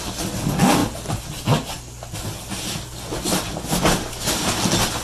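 Rustling and handling of a nylon dive bag being packed with fins, with a few short scrapes about a half, one and a half and three and a half seconds in.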